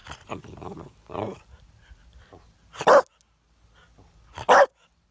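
A dog barking: a few softer grumbling vocal sounds, then two short, loud barks about a second and a half apart.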